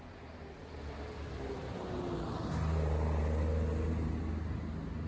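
Farm tractor passing close by, really loud: its engine hum builds to a peak about halfway through, then eases off a little.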